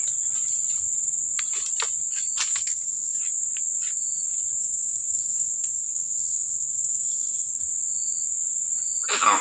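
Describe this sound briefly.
Steady high-pitched insect drone from the forest.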